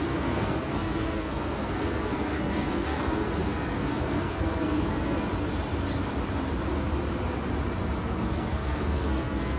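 MTR M-Train carriage running through a tunnel, heard from inside the car: a steady rumble of wheels and running gear.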